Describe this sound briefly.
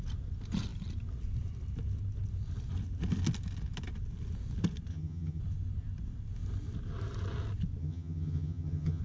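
Steady low rumble of a car on the road, with scattered knocks and rattles.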